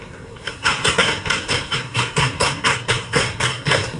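Quick, light metallic clicking, about four clicks a second, as a nut and washer are worked by hand onto a threaded rod in a small plastic-and-mesh trommel cage. It starts about a second in.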